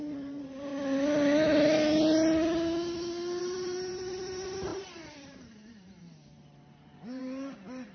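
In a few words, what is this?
RC nitro engine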